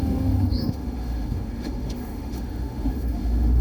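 Mercedes-Benz Axor 2528 dump truck's diesel engine running under way, heard inside the cab as a steady low rumble, with a few light knocks and rattles from the cab as it shakes. It grows louder near the end.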